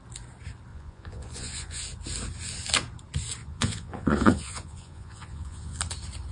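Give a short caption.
Paper and card being handled and worked by hand.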